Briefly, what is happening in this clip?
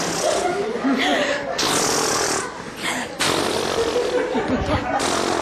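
Several people blowing raspberries (lip trills) at each other, a loud, ongoing spluttering noise mixed with laughter.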